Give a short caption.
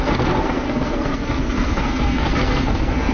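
Mountain bike ridden over a rough dirt trail.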